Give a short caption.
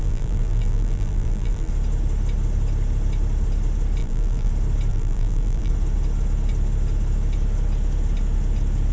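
Diesel engine idling, a steady low rumble that holds even throughout, heard from inside a truck cab.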